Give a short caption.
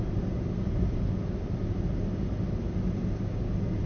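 Car engine and road noise heard from inside the car while driving: a steady low rumble.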